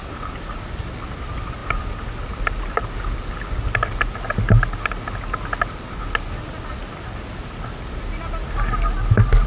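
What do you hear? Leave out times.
Kayak paddles dipping and splashing in calm water beside a plastic sit-on-top kayak, with scattered small clicks and knocks over a low steady rumble.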